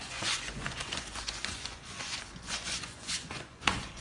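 Sheets of paper and card rustling as they are shuffled and handled by hand, in short repeated rustles, with one sharp tap about four seconds in.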